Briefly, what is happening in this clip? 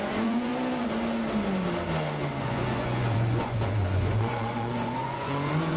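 A Ford Escort race car's 2.5 litre Millington Diamond four-cylinder engine, heard from the cockpit.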